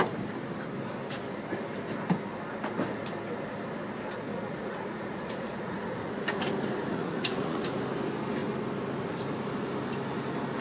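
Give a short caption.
Cabin of a 2001 New Flyer C40LF transit bus standing at a stop, its Cummins C Gas Plus engine running in a steady low rumble. A few sharp knocks and clicks sound over it.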